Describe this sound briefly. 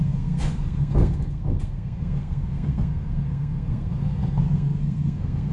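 Ukrainian Railways sleeper coach running on the line: a steady low rumble with the clickety-clack of wheels over rail joints.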